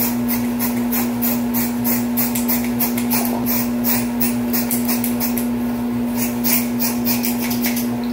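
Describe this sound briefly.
Scissors snipping repeatedly through a thick dreadlock at the scalp.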